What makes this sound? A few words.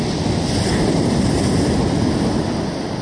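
ocean waves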